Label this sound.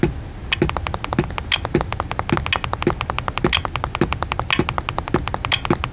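ticking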